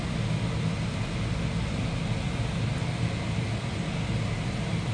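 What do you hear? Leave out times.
Steady low mechanical hum.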